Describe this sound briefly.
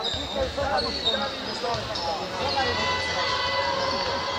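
A basketball being bounced on the court by a free-throw shooter between his two attempts, over the chatter of many voices in the hall.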